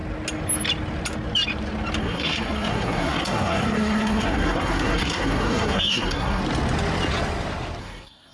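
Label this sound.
barrier winch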